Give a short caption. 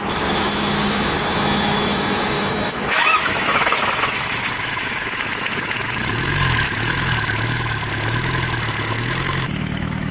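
Sabb M4 marine diesel engine being started after its injection pump rebuild.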